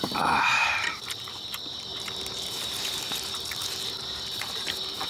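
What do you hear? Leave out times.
Crickets chirping in a steady high trill.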